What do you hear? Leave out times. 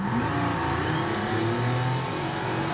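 Truck engine heard from inside the cab under way.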